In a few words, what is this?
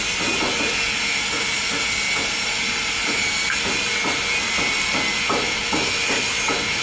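pump handling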